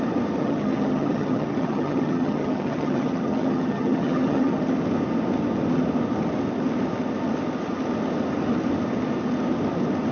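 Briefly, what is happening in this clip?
Jet airliner's engines and airflow heard from inside the cabin as the plane moves along the runway: a steady rush with a faint, even whine.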